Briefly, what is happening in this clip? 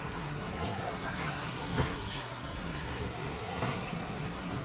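1/10-scale electric stadium trucks with 13.5-turn brushless motors racing: thin motor whines rising and falling in pitch as the trucks speed up and brake, over a steady low hum. Three sharp knocks from the trucks on the track are spread through.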